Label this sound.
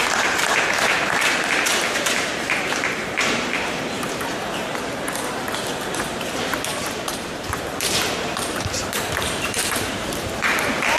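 table tennis ball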